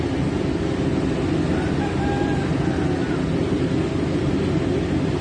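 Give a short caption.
Diesel engine of a canopied generator set running steadily with a low, even drone.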